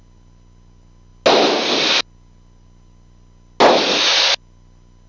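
Two short bursts of radio static hiss in the aircraft's radio audio, each under a second long and about two and a half seconds apart. Each starts with a sharp click and cuts off suddenly, over a faint steady hum.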